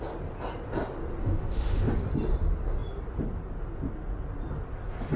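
New York City subway train running: a steady deep rumble with irregular clattering knocks from the wheels and car, a few a second, and a louder knock near the end.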